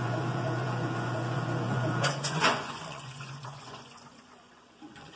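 Kenmore top-load washing machine running with a steady motor hum. About two seconds in come two sharp clicks as the lid is lifted, and the hum drops away, leaving it much quieter.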